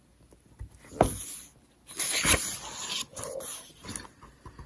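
A book page being turned: a soft tap, then a short paper rustle with a sharp click as the page turns over.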